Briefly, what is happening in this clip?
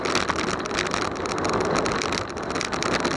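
Bicycle rolling along a paved street, heard through a camera mounted on the bike: a steady rush of wind and tyre noise with frequent sharp clicks and rattles as it goes over bumps.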